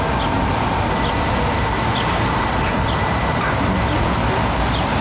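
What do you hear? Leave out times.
Double-deck electric train pulling away, its steady electrical whine slowly fading over a constant running hiss.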